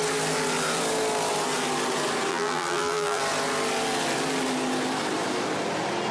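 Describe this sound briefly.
A field of dirt-track race cars running laps, several engines at once. Their pitch rises and falls together as the cars go around, the sound swelling each time the pack comes past.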